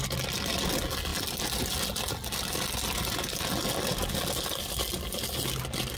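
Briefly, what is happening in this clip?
Snack bag crinkling and crackling continuously as it is rolled up shut by hand.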